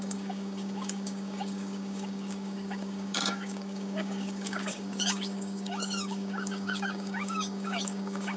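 A metal spoon scooping salt and sugar from a clay pot and tipping it into a steel pan of water, with one sharp clink about three seconds in. A steady low hum runs underneath, and a run of high, short squeaky chirps comes in the second half.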